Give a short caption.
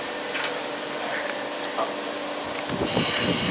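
Steam locomotive hissing steam steadily.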